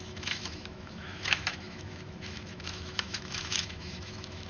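Paper rustling and page flaps as the thick, aged-paper pages of a handmade junk journal are handled and turned, in several short crisp bursts. A faint steady hum runs underneath.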